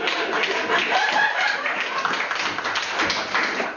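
Small audience clapping: many quick claps overlapping, with a few voices mixed in.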